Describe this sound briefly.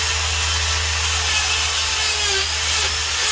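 Makita die grinder with a carving burr grinding into wood: a steady high motor whine with the rasp of wood being cut.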